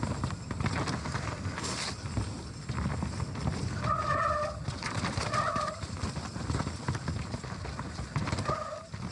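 Nukeproof Mega mountain bike descending a wet, rough trail: tyres, chain and frame rattling and rumbling continuously over the ground. Three short, steady honks from its SRAM DB8 disc brakes come about three and a half, five and a half and eight and a half seconds in, the tone that wet disc brakes make when applied.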